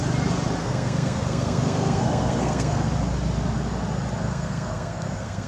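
Steady low engine rumble of a motor vehicle, easing off over the last couple of seconds.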